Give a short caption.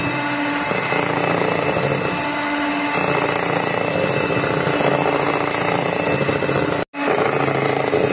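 Electric hand mixer running steadily, its beaters whipping cream in a bowl, with a constant motor whine and whir.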